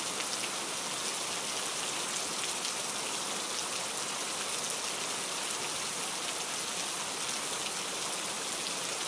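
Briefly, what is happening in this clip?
Steady, quiet rain falling: an even hiss with scattered small drop ticks.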